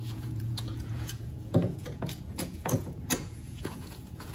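Light clicks and taps of hands handling a 12-inch action figure and its plastic accessory tray: a handful of small knocks about one and a half to three seconds in, over a faint low hum.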